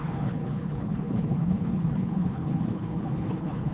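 Steady low rumble of outdoor background noise with a faint steady hum, no distinct events.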